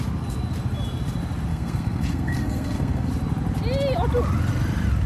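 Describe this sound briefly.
Steady low rumble of outdoor urban background noise.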